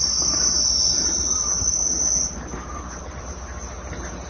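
Steady high-pitched chorus of insects, growing fuller and louder about halfway through.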